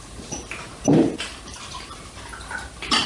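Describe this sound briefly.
Tableware knocking and clinking during a meal: a few separate sharp knocks.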